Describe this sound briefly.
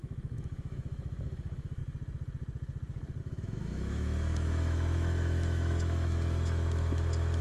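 A Kymco Super Z 125 scooter's small single-cylinder four-stroke engine running while riding.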